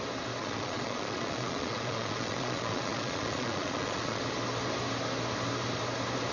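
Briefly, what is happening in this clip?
Gas furnace draft inducer fan running steadily with a constant low hum, purging the heat exchanger after an ignition attempt that shut off because no flame signal was sensed.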